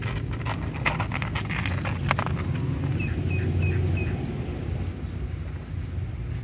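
A cat crunching dry kibble: a quick run of small crisp crunches for a couple of seconds, then quieter chewing.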